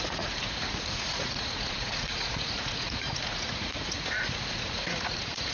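Wood campfire in a fire pit crackling: a steady hiss with irregular sharp pops and snaps.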